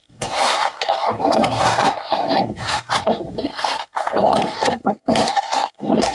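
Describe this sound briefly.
Shredded carrot, daikon and green papaya being tossed and mixed with salt: irregular scraping and rustling strokes with short pauses between them.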